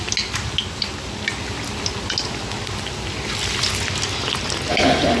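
Gulgule fritters frying in a wok of hot mustard oil, with irregular sharp crackles and pops. A brief voice about five seconds in.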